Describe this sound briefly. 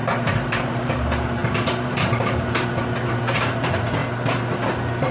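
Microwave popcorn popping inside a running microwave oven.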